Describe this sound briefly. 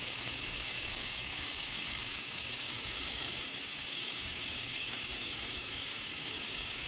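High-voltage spark discharging continuously at a spark plug with its ground electrode removed, driven by a homemade ignition-coil circuit: a steady hiss with a thin high-pitched whine on top.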